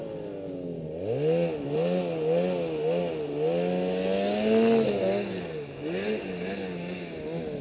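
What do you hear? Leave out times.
Snowmobile engine idling.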